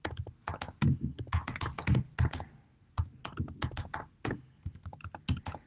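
Typing on a computer keyboard: a quick, irregular run of key clicks, with a short pause about two and a half seconds in.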